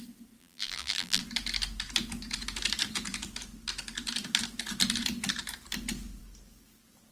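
Typing on a computer keyboard: a quick, dense run of key clicks that stops near the end.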